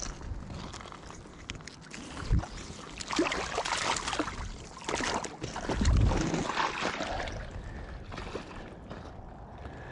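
Water splashing and sloshing in the shallows as a rope stringer of rainbow trout goes into the river. Two dull thumps, the louder about six seconds in.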